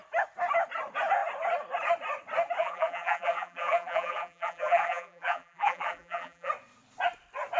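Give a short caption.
Hunting dogs barking rapidly and continuously, baying at a wild boar.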